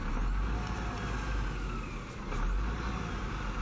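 Scania truck's diesel engine labouring to drive out of snow it is stuck in, with a deep rumble. The revs rise and fall twice.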